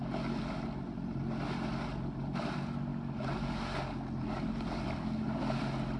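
Sea-Doo Fish Pro personal watercraft engine running with a steady low hum, while water rushes and splashes against the hull in repeated swells every second or so.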